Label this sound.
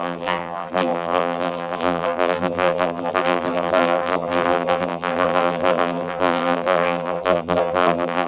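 washing machine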